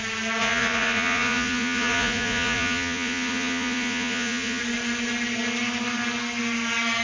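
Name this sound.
drone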